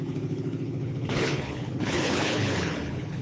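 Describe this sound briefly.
Custom chopper-style motorcycle engine running and being revved.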